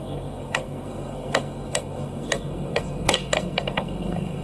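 About a dozen irregular sharp clicks of computer keys being pressed, the loudest a little past the middle, over a low steady room hum.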